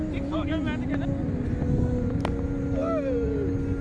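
A cricket bat striking a taped tennis ball once with a sharp crack about two and a half seconds in, amid players' shouts and calls over a steady low rumble.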